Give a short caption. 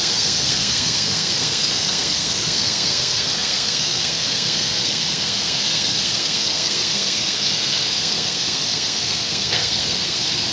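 Heavy rain falling in a steady hiss.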